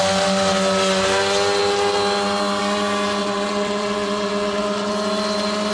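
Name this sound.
model aircraft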